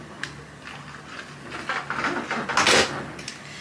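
Soft rustling of cotton quilt fabric being handled on a wool pressing mat, then one sharp knock a little before the three-second mark as the cordless iron is set down.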